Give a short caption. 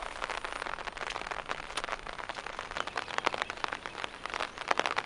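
Steady rain falling: a dense, even patter of drops.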